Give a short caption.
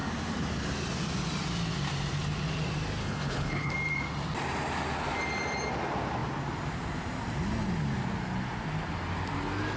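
Car engines running and moving about, their pitch rising and falling several times.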